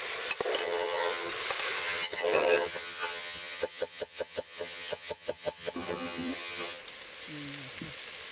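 Vegetables frying and sizzling in a pan while being stirred. In the middle come about a dozen quick stirring strokes against the pan, roughly six a second.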